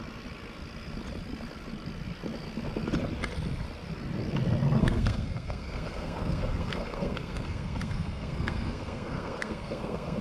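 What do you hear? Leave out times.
Mountain bike rolling downhill on a dirt singletrack: continuous rumble of tyres and air on the microphone, with frequent rattles and knocks from the bike jolting over roots and bumps.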